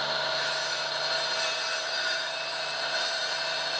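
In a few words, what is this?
table saw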